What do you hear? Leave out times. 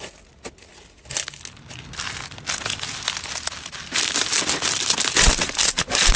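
Slime being squeezed, pressed and poked by hand.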